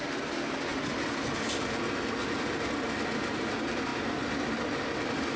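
Newly installed bathroom ceiling exhaust fan running, a steady hum over an even rush of air drawn through its grille.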